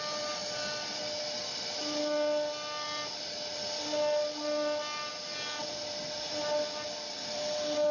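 CNC router spindle whining steadily as its bit carves a relief pattern into a wooden door panel, with a hiss of cutting underneath. The whine's upper overtones come and go every second or so as the bit moves through the wood.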